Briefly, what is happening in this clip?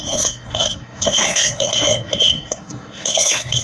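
Thin plastic bag crinkling in irregular bursts as sour yogurt is squeezed out of it into a plastic bowl of raw mutton.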